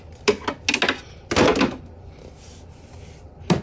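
Handling noise of dolls and a hand on a shelf: a quick run of clicks and taps, a longer clatter a little under one and a half seconds in, and one sharp knock near the end.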